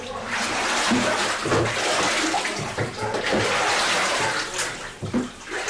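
Liquid glaze sloshing and churning in a large earthenware vat as it is stirred with a long wooden paddle, in uneven strokes.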